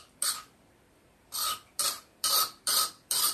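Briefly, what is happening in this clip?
Stone roller rubbed back and forth on a flat stone grinding slab, grinding roasted tomatoes into chutney with wet, rasping stone-on-stone strokes. The strokes start irregular.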